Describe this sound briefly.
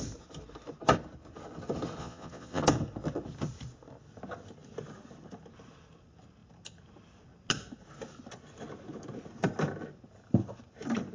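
Plastic clicks, knocks and rattles of hands handling a car's dashboard instrument-cluster bezel: harness connectors being plugged into it and the bezel being pressed and snapped into place.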